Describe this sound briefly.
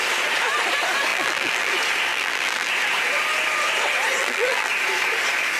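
Steady applause from a studio audience.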